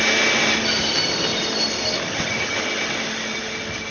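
Bandsaw running as a wooden pallet runner is fed through its blade: a steady machine noise with a thin high whine that stops about halfway through, growing gradually quieter toward the end.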